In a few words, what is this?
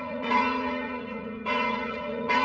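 church bell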